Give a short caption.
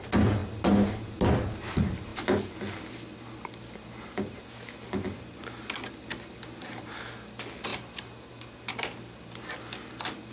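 Worm-drive hose clamp on a rubber pipe cap being tightened with a nut driver, giving a run of small irregular clicks.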